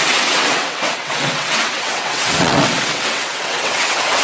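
Steady rustling and scraping of cardboard and junk being handled and dragged across the floor, with a few brief knocks.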